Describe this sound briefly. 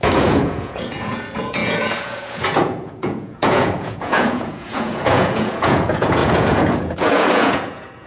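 Kitchen clatter: stainless-steel cabinet doors and drawers opened and shut, and metal pans and utensils knocked about and set down. It comes as a string of separate knocks and scrapes.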